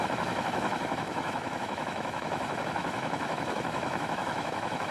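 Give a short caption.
CH-47D Chinook twin-rotor helicopter running in flight, heard from a camera on top of the fuselage.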